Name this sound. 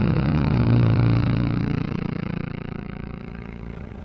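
engine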